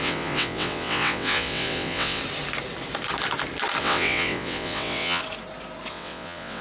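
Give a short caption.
Kitchen handling sounds: crinkling and rustling with a run of sharp clicks and light knocks, some bunched close together.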